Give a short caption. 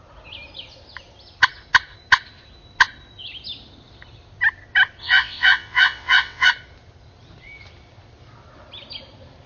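Wild turkey gobbling, each gobble a rapid rattling run of about eight notes.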